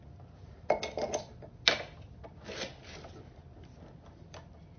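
Sharp metal clinks and clicks of hand tools on the carburettor's 10 mm mounting bolts as they are undone. There is a cluster in the first two seconds, the loudest about two seconds in, then a few fainter ticks.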